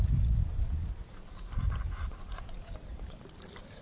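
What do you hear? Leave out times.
A thin stream of water trickling and splashing onto a shark carcass as it is slit open and gutted with a knife. Dull low thumps come and go throughout.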